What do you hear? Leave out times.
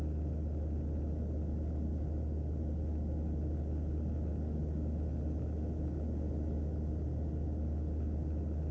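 Cabin noise of a Boeing 737-700 heard from a window seat over the wing: a steady deep rumble from the CFM56-7B engines and rushing air during the climb after takeoff, with a few faint steady tones above it.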